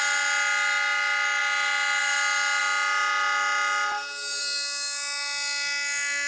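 Multi-tone air horn of a GE CM20EMP (CC206) diesel locomotive sounding one long, steady blast: the Indonesian railway's long Semboyan 35 horn signal. A little under four seconds in, the chord changes and drops slightly in level.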